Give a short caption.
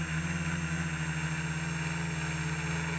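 Home-built quadcopter's electric motors and propellers buzzing steadily in flight, close to the microphone.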